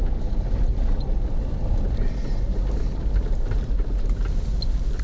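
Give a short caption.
Cabin noise of a car driving off-road over desert gravel: a steady, heavy low rumble of engine and tyres with scattered light rattles.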